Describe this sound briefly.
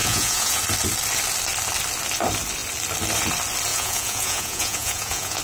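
Mashed boiled potatoes sizzling in hot oil in a nonstick pan while a metal spoon stirs and scrapes through them. The frying hiss is steady, with a few sharper scrapes of the spoon against the pan.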